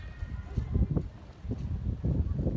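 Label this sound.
footsteps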